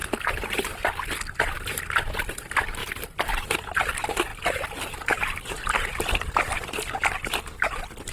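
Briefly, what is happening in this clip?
Water sloshing and splashing as a toy sand dump truck is washed clean by hand.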